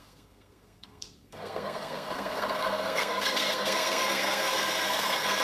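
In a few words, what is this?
band saw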